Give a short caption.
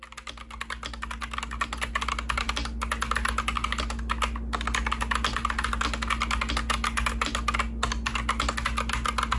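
Gamakay MK61 hot-swap mechanical keyboard with Gateron yellow optical switches.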